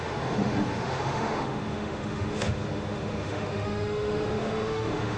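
Vehicle engine hum and road noise heard from inside a moving car, steady throughout, with a single sharp click about two and a half seconds in.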